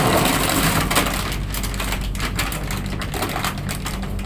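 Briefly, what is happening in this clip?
Paper wrapper of a sterile dressing set crinkling as it is unfolded by hand from around a stainless steel tray. The crinkling comes with many small crackles, in two louder bouts.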